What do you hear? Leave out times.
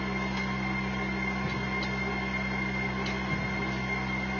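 Fresh leafy-vegetable sorting machine running: a steady electric hum with a thin high whine. A few faint sharp clicks come now and then.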